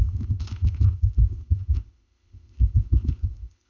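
Fingers typing in quick runs of dull taps, with a short pause about two seconds in, as someone searches for something on a device.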